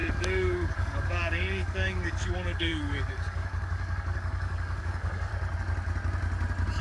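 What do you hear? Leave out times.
Can-Am Outlander 650 ATV's Rotax 650cc V-twin engine idling steadily.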